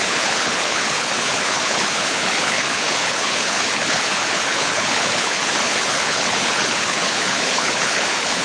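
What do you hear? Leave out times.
Waterfall pouring and splashing down a rock face: a loud, steady rush of falling water.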